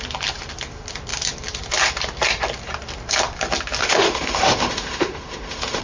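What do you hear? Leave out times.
Plastic and foil trading-card packaging crinkling and tearing as packs and boxes are opened, with cards being handled, in irregular bursts of rustling and light clicks.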